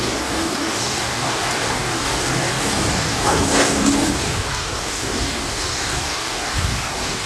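Steady hiss with a fluttering low rumble, the sound of wind buffeting the microphone outdoors. A brief louder swell comes about three and a half seconds in.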